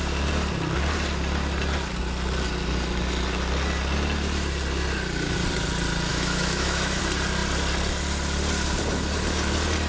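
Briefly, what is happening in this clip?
TAO Motor youth ATV's engine running steadily under way over rough ground.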